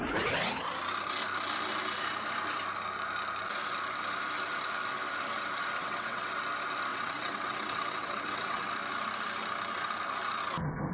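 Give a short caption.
Jet JWL-1442 wood lathe running while a gouge cuts the spinning yew blank, a steady rasping of the tool on the wood over the lathe's hum.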